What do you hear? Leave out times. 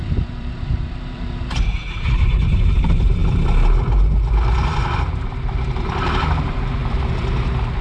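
A John Deere 4420 combine's diesel engine being started in freezing weather.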